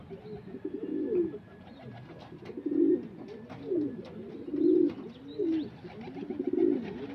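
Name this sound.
pigeon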